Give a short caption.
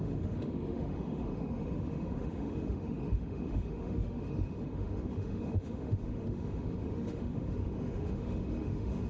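Airbus A319 on its takeoff roll, heard inside the cabin at a window seat.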